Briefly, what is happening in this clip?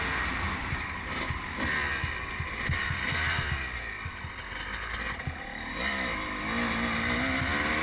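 Off-road motorcycle engine revving up and easing off as the bike rides a dirt trail, its pitch rising and falling with the throttle.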